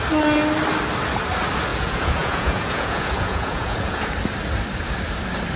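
Steady rain falling. About half a second in there is a brief pitched tone of about half a second.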